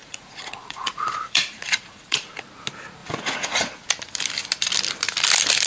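Trading cards handled with a few sharp clicks, then, from about five seconds in, a foil baseball-card pack wrapper crinkling louder and louder as it is pulled open.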